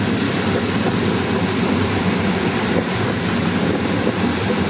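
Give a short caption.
Passenger coaches rolling past on the rails with a dense wheel clatter and rumble.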